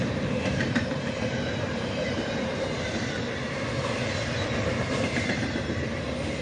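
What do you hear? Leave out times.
Double-stack intermodal container train rolling past at speed: a steady noise of steel wheels on rail.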